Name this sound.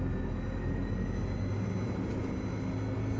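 bus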